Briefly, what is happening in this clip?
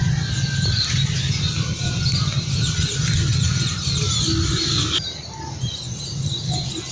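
A busy chorus of small birds chirping and twittering over a steady low hum.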